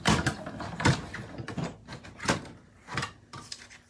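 Hand-cranked die-cutting and embossing machine being turned, feeding a sandwich of acrylic cutting plates and dies through its rollers to cut cardstock in one pass. A few irregular knocks and clicks, the loudest just after the start, with quieter scraping between.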